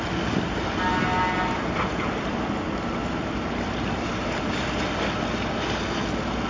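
Wind buffeting the microphone over open water, with a steady low rumble and the wash of waves. About a second in, a brief faint pitched tone sounds.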